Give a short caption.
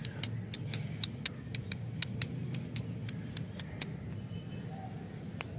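Paper-wrapped stick lollipops being handled.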